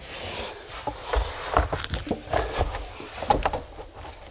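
Handling noise of speaker wire being pulled and laid out in a carpeted car trunk: rustles and scrapes with irregular light knocks, busiest in the middle.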